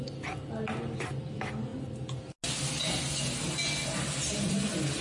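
Wooden spoon stirring and tapping ghee melting in a nonstick frying pan, with a few sharp clicks against the pan. The sound breaks off about two seconds in, and a steady hiss with a few ticks follows.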